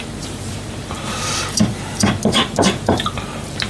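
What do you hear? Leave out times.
Kitchen knife working small hatahata (sandfish) on a plastic cutting board: quiet wet squishing and scraping of fish flesh.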